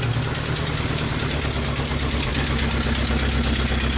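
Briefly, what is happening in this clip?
A car engine idling steadily.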